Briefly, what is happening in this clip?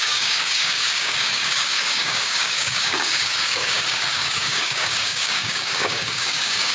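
Meat in sauce sizzling in an iron frying pan over a campfire, a steady loud hiss.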